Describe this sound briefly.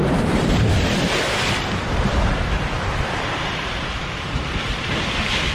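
Sea surf washing and breaking against a rocky shoreline, swelling in several surges.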